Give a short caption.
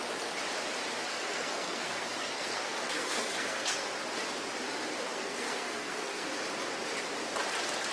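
Steady running water.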